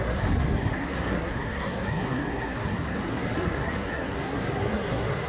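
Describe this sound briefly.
Steady low rumble and hiss of a large vehicle-maintenance garage.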